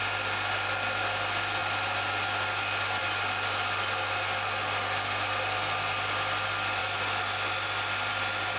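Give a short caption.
Small milling machine spindle running steadily with a fly cutter cutting teeth in a brass clock wheel blank.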